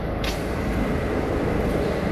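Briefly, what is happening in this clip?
R32 subway train moving along the platform: a steady rumble of wheels and running gear.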